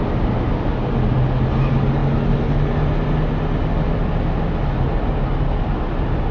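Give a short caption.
Diesel engine of a 75-ton heavy rotator tow truck running steadily: a constant low rumble with a steady hum.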